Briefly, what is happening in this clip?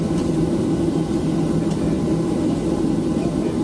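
Steady cabin drone of a Boeing 737-700 taxiing, its CFM56-7B engines at low taxi power, heard inside the cabin over the wing.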